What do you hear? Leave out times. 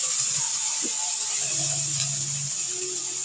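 Diced onions and peppers sizzling steadily in a hot non-stick wok as they are stirred with a silicone spatula, with a few faint soft ticks.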